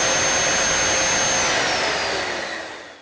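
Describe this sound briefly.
Electric motor with a high whine over a loud rushing hiss.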